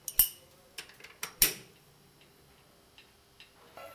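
Socket wrench on the motorcycle's gearbox filler plug: a few sharp metallic clicks in the first two seconds as the plug is tightened, then quiet room noise.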